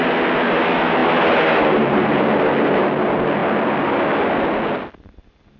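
Douglas C-47's twin radial piston engines running at takeoff power, a steady loud propeller drone that cuts off abruptly about five seconds in.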